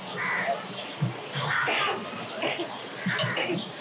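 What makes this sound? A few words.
crow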